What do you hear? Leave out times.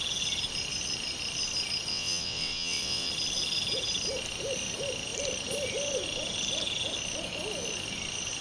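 Night insects chirping in a steady rhythmic pulse of high notes.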